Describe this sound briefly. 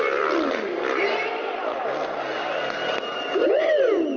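Dirt bike engines revving on a steep hill climb, their pitch rising and falling.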